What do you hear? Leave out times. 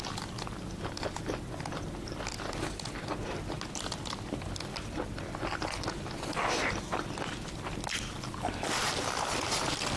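Close-up mouth sounds of a person eating a cheesesteak sandwich: biting and chewing with many small wet clicks, busier in a few stretches.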